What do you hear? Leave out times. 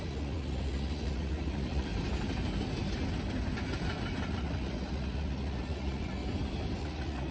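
Freight train cars rolling past: steel wheels running on the rails in a steady, continuous noise.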